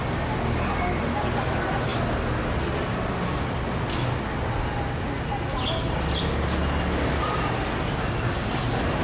Ln., Wuhua St., Sanchong Dist., New Taipei City - In the alley
In the alley
Rode NT4+Zoom H4n